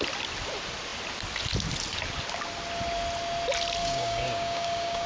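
Water lapping, with scattered light knocks of a small boat on the river, the loudest about one and a half and three and a half seconds in. A steady single tone sets in about two and a half seconds in and holds.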